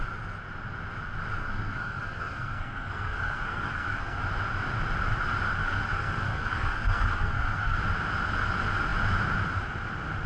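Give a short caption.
Rushing wind over a helmet-mounted camera and telemark skis scraping over hard-packed, tracked piste snow during a fast run.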